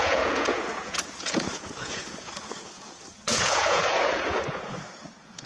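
Two shots from a hunting gun about four seconds apart, each echoing for two to three seconds after it.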